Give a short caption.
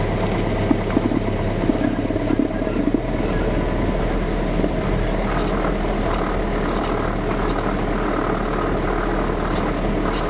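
Cessna 172's piston engine running at low power as the plane taxis, heard from inside the cockpit.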